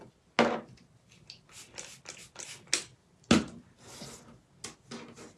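Small tins and jars of chalk paste and their lids being handled on a tabletop: a run of knocks, taps and short scrapes, the loudest a knock a little over halfway through.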